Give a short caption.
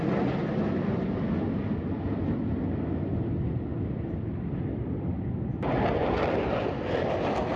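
Jet engine roar from T-50B aerobatic jets flying over.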